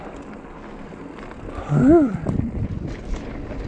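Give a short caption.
Wind buffeting the microphone and a mountain bike rattling and knocking over a rough trail at speed.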